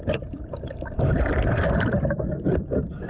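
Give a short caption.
Boat hull being scrubbed underwater by hand with a cleaning pad: an irregular, continuous scraping rasp as the growth is worked off the bottom, with the gurgle of scuba exhaust bubbles now and then.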